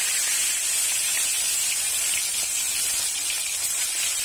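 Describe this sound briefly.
Pieces of bele (goby) fish frying in hot mustard oil in an aluminium wok.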